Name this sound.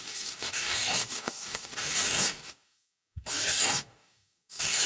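pen on paper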